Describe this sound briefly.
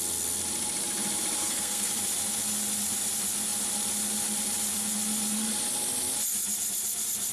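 Lathe running at about 800 rpm with a carbide-insert turning tool cutting a brass component, chips flying. The cut runs over the part's hexagon flats, which is what makes the interrupted cutting noise. The steady machine sound shifts in tone a few times as the cut changes.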